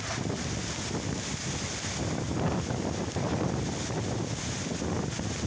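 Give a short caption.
Storm wind gusting hard with heavy rain, the gusts buffeting the microphone.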